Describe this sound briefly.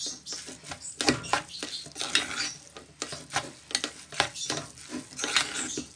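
Wooden spatula stirring and tossing spaghetti in a metal pot, with irregular knocks and scrapes against the pot.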